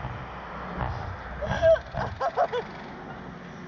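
Low rumbling noise on the ride's onboard microphone, with a woman laughing in short bursts from about one and a half seconds in.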